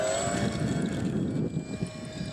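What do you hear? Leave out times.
Multiplex FunCub RC model plane's electric motor and propeller whining, the pitch rising and falling with the throttle, over heavy wind rumble on the microphone.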